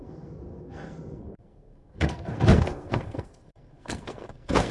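A series of irregular thuds from work at a crashed small plane's wreckage in the snow. They start about two seconds in, after faint low background noise and a moment of near silence, and are loudest near the end.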